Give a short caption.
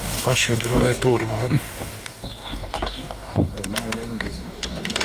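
Scattered sharp clicks and knocks from handling a scoped hunting rifle and its cartridges as it is taken from its case and its action is worked, with low voices between the clicks.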